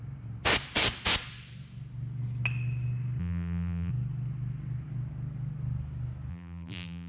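Short blasts of compressed air from a blowgun, air-checking a clutch piston passage in a JCB powershift transmission: three quick hisses about half a second in and two more near the end. A single light metallic tick comes between them, over a steady low hum.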